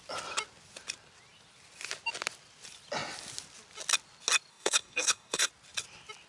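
A hand digging tool scraping and prying in soil, giving irregular sharp clicks and scrapes of dirt and grit, with a longer scrape about two and a half seconds in and a quick run of clicks near the middle.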